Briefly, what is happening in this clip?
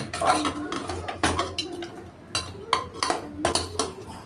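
A metal spoon scraping and knocking irregularly against the inside of an aluminium pressure cooker while mutton and masala are stirred and fried.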